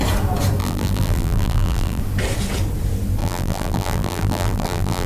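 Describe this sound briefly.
Paintbrush rubbing oil paint onto a canvas in quick, repeated scratchy strokes.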